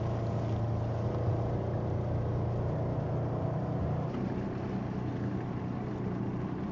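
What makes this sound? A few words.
vehicle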